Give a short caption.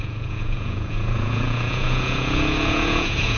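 Motorcycle engine running at road speed, with wind rushing over a helmet-mounted microphone.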